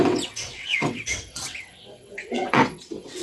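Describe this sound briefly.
Stainless steel plates and tumblers clinking and knocking irregularly as a family eats by hand.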